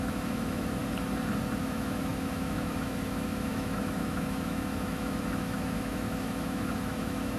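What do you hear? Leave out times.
Steady mechanical hum with an even hiss, unchanging throughout: background machine noise in the room.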